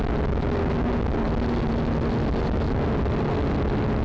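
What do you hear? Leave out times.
Small drone's electric motors and propellers buzzing steadily at close range as it climbs and hovers, very loud on its onboard camera's microphone.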